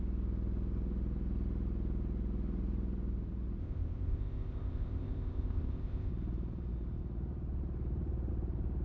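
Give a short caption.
Outboard motor running steadily at low speed with the boat under way.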